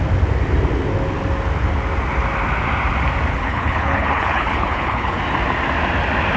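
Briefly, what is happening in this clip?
Jet engines of a Southwest Airlines Boeing 737 at takeoff power as it lifts off and climbs away.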